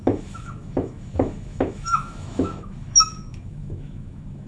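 Dry-erase marker writing on a whiteboard: short, high squeaks mixed with quick, sharp taps and strokes as the numbers are written.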